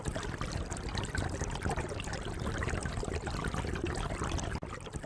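Running water trickling and splashing, a steady stream-like rush full of small irregular clicks, fading out over the last second.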